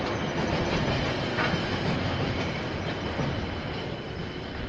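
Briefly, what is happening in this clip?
KiwiRail train passing on the line.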